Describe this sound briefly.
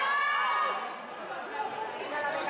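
Voices shouting across a football pitch.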